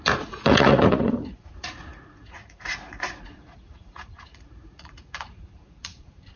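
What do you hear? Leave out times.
Metal being handled on a sheet of galvanized steel.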